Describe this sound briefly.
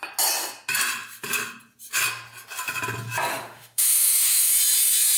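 Metal lamp parts handled on a workbench, with short scrapes and clunks.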